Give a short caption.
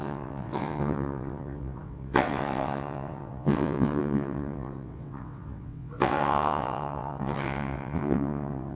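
Tennis balls struck by a racket in a rally, each hit a sharp pop that rings out with a long echo in a large indoor tennis hall.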